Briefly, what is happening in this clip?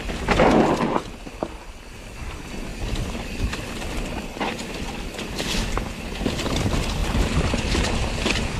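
Wind buffeting the microphone over the low rumble of a mountain bike rolling down a rough trail.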